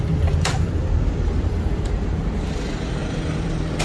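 Steady low rumble of street traffic with a constant low hum under it, broken by a sharp click about half a second in and another near the end.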